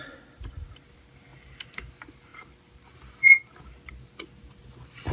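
Small metal clicks and taps as a lock cylinder is handled and fitted in a vise, with one brief ringing ting about three seconds in and a soft thump near the end.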